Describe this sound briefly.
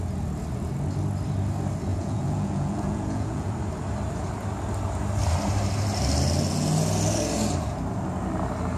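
Classic cars driving slowly past with their engines running.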